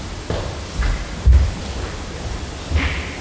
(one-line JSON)
{"title": "St Mary's Parade, Lancaster, UK - Lancaster Priory", "date": "2017-08-13 08:48:00", "description": "Meditation at Lancaster Priory. Recorded on a Tascam DR-40 with the on-board coincident pair of microphones. The gain is cranked right up, the Priory being very quiet with just movements of a member of the clergy preparing for the next service, the 9 o'clock bells and a visiting family towards the end of the recording.", "latitude": "54.05", "longitude": "-2.81", "altitude": "33", "timezone": "Europe/London"}